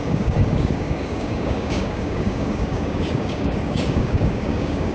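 Athens Metro Line 1 electric train running past on open track: a steady rumble of wheels on rails, with a few sharp, high clicks from the wheels.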